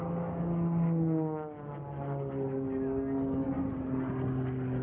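Single-engine aerobatic propeller plane flying overhead. Its engine and propeller drone falls in pitch about one and a half seconds in, then holds steady.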